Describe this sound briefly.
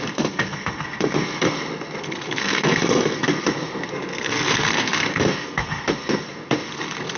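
Aerial fireworks going off in a continuous barrage.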